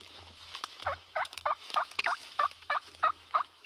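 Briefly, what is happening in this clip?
Turkey yelping.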